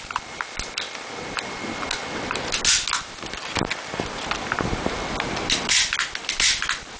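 Sharp mechanical clicks from a Taurus PT99 CO2 airsoft pistol as its trigger and controls are worked, about a dozen clicks with a few louder ones about a third of half a second in, around two and a half seconds in and near five and a half and six and a half seconds in. The pistol is not firing: the slide has not been pulled back to chamber a BB.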